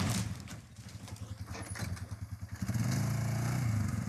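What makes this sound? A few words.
ATV engine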